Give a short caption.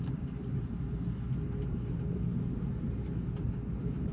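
Amtrak Cascades passenger train running at speed, heard from inside the coach: a steady low rumble of wheels on rails with a few faint clicks.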